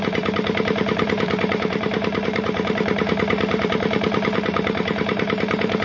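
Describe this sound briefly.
An engine running steadily at one constant speed, with an even pitch and a fast, regular pulse that does not change.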